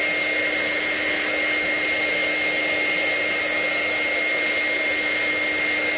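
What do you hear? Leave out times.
Handheld hair dryer running steadily at full blast: a rush of air with a steady high motor whine.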